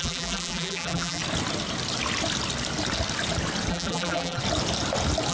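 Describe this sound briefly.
Water running from a bathroom washbasin tap and splashing into the basin, with a few louder splashes.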